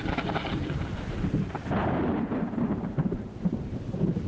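Strong gusty wind buffeting the microphone: a loud, irregular low rumble, with a rustling hiss over it for the first two seconds or so.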